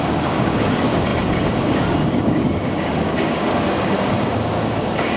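Steady road and tyre noise with engine drone inside a moving car on a wet, slushy road, with a few faint clicks.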